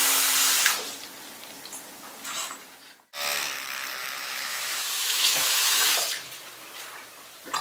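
Bathroom sink tap running: water hissing for about the first second, then dropping away; after a sudden cut a little past three seconds in, the tap runs again for about three seconds while water is splashed over the sink.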